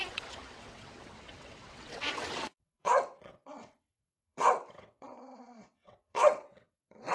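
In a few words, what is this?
dog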